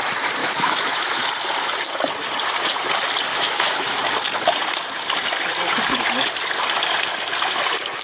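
Running water, a steady rush with many scattered small clicks and splashes.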